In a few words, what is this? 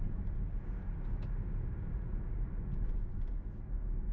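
car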